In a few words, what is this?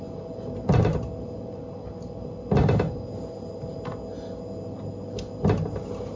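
baking sheet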